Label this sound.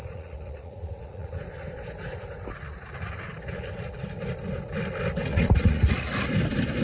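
sled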